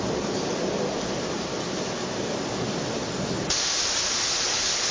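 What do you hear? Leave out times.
Thunderstorm: thunder rumbling and fading over the rain.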